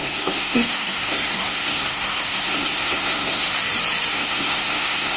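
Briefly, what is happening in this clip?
Coarsely ground onion frying in hot oil with whole spices in a non-stick wok: a steady sizzle, with light scrapes of a silicone spatula stirring it now and then as it fries toward golden brown.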